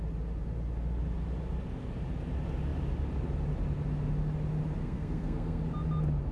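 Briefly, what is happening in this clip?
Engine and road noise of a 1-ton refrigerated box truck on the move: a steady low engine drone over tyre and road noise.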